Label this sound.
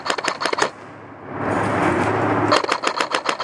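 airsoft rifle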